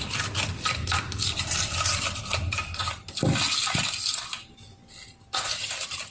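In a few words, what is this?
spoon stirring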